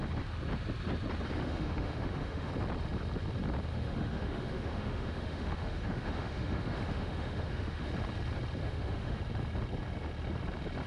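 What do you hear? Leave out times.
Motorcycle running at a steady cruise, a low engine drone mixed with wind noise on the microphone.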